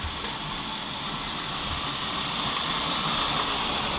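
A Jeep TJ driving toward the microphone along a dirt track, its engine and tyres on loose sand and gravel growing slowly louder as it approaches.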